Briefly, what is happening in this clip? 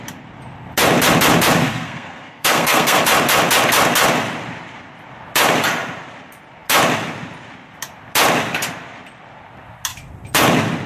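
Century Arms C39V2 milled AK-pattern rifle in 7.62×39 firing dozens of shots.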